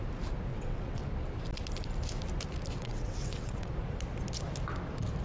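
Scattered light clicks and brief rustles of hands handling a roll of tape and small fishing tackle on a tabletop, over a steady low background hum.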